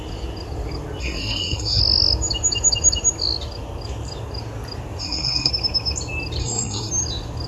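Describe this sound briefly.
Summer nature ambience: an insect chirping in a steady, even, high pulse.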